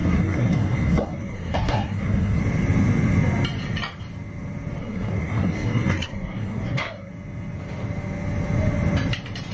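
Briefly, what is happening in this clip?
Restaurant kitchen noise: a steady low rumble and a thin steady whine, broken by half a dozen sharp knocks and clatters.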